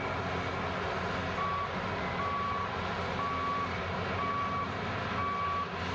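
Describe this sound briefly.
Diesel engine and hydraulics of a CAT 375 excavator running under load as it digs and loads a dump truck.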